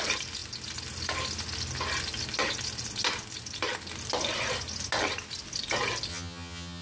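Minced garlic sizzling in hot oil in a metal wok while it is sautéed until it browns. A metal spatula scrapes and stirs against the pan about once a second.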